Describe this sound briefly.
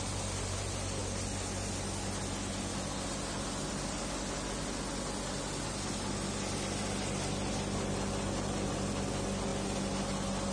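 MM Punni CS model multi-crop thresher running steadily while threshing chickpeas: a loud, even low mechanical hum under a continuous hiss.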